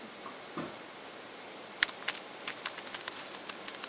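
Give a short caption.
Adult American robin moving on its nest: the straw rustles and scrapes.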